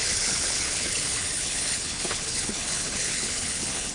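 Aerosol can of chain lubricant spraying onto a motorcycle drive chain: one continuous hiss that stops just before the end.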